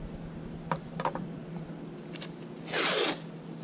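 A length of yellow fine line masking tape ripped off its roll in one quick pull about three seconds in, with a few light handling clicks before it.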